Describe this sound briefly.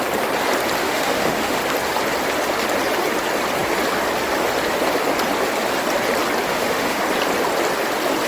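Shallow river rushing and rippling over a bed of pebbles and stones, a steady running-water sound.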